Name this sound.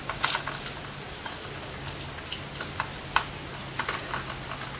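insect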